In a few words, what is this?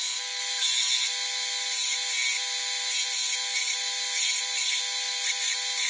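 belt grinder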